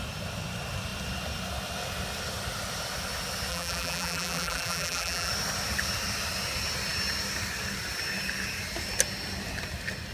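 G-scale model diesel locomotive (USA Trains New York Central PA-1/PB-1 pair) running past on garden railway track: a steady high electric-motor and gear whine, strongest as it passes, with a few sharp clicks of the wheels over rail joints near the end.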